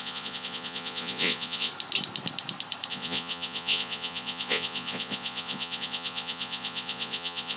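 Recorded signal from a homemade mechanical-TV camera (a phototransistor driving a light-controlled oscillator), pitch-adjusted and played back from a computer. It is a high buzzy tone pulsing rapidly and evenly, several pulses a second, with two sharp clicks, one under one and a half seconds in and one about halfway.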